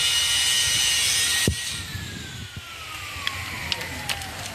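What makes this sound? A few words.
power tool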